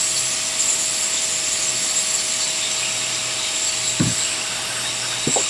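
Steady hiss with a faint high whine from running workbench equipment, and two light taps, about three and a half and five seconds in.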